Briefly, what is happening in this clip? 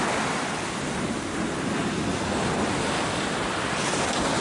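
Atlantic surf breaking on a sandy beach and washing up the shore.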